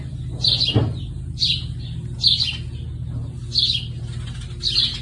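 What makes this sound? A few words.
bird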